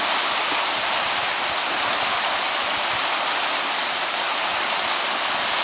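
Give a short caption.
River rapids rushing: a steady, even hiss of churning whitewater that holds level throughout, with little deep rumble.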